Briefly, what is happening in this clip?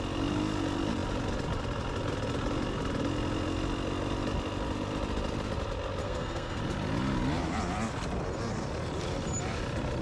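Dirt bike engines running, with the revs rising and falling several times.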